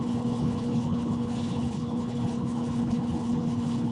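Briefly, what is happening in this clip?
Small PC cooling fan fitted with a 3D-printed pressure-boost adapter, running steadily with a constant hum and a thin whine. It is blowing into a plastic bag and working against the bag's back-pressure as it inflates.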